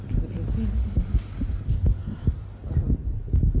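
Irregular low thumps and bumps of a handheld microphone being handled as it is passed on.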